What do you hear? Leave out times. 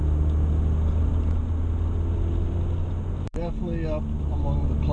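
Car engine and road noise heard inside the cabin: a steady low hum whose pitch shifts a few times as the engine works up a mountain grade.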